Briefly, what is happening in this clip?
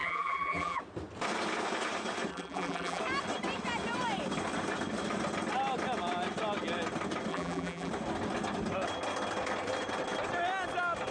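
Roller coaster train rattling along a wooden track, with wind rushing over the microphone and riders shouting.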